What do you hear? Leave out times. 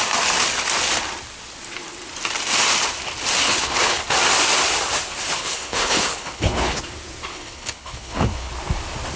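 Crinkly rustling and crunching of a bag being handled by hand, with sharp crackles.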